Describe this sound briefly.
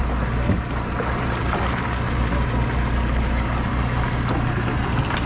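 Sportfishing boat's engine running steadily, a low hum under the rush of water along the hull.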